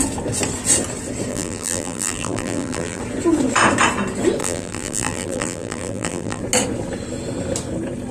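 Metal spoon clinking and scraping against a small stainless steel pot while stirring tomato sauce. The taps come irregularly, the loudest a little past three and a half seconds in, and thin out toward the end.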